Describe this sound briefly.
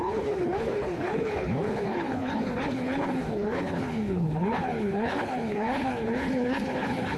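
Motorcycle engines revved hard while standing, more than one at once.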